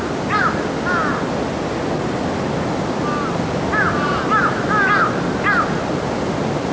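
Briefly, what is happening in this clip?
Crows cawing in short series of repeated hooked calls over a faint outdoor hiss.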